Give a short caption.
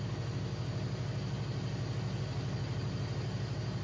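Mitsubishi S16R-PTAA2 turbocharged V16 diesel engine of a 2000 kVA generator set running steadily on a test run, a loud even drone.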